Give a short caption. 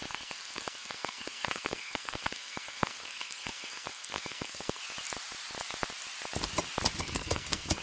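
Vinyl record surface noise from a stylus in the groove: a steady hiss with irregular crackles and pops.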